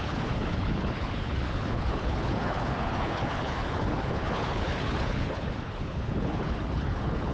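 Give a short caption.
Ocean surf.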